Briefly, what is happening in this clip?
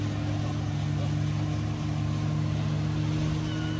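100-horsepower outboard motor running steadily at speed, towing an inflatable tube, over the rush of wind and churning wake water.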